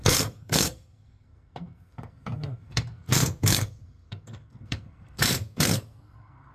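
Cordless impact driver run in three pairs of short bursts on a mower deck's blade-spindle nut, with light clicks of the socket in between. The spindle thread has stripped, so the nut is not going on.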